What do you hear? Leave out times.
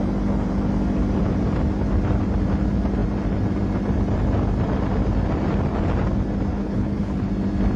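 ATV engine running steadily under way at cruising speed, its low hum mixed with wind rushing over the microphone.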